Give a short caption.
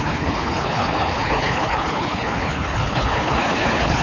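Street traffic: cars and a motor scooter driving past, a steady rush of engine and tyre noise.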